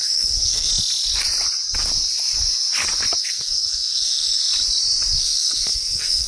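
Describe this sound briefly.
A steady, high-pitched insect chorus shrilling without a break, over irregular footsteps and brushing from someone walking on a grassy slope.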